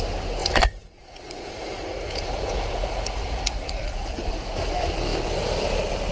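Steady rush of wind and surf noise on the microphone, with a sharp double knock about a second in. The noise drops out briefly after the knock and builds back, with a few faint clicks later on.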